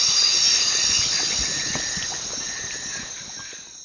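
Chorus of night insects, a steady high-pitched trilling of several voices at once, fading away to silence near the end.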